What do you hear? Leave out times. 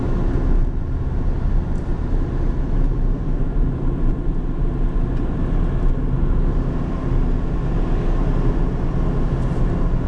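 Car engine and tyre road noise heard from inside the cabin while driving, a steady low rumble.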